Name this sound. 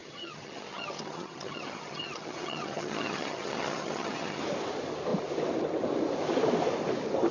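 surf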